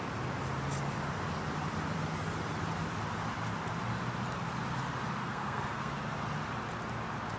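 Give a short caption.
Steady engine-like hum over a continuous rushing background noise.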